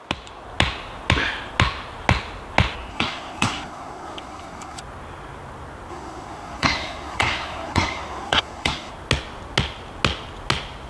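Wooden stakes being driven into the forest floor by striking their tops with an axe. Sharp knocks about two a second: a run of about seven, a pause of about three seconds, then about eleven more.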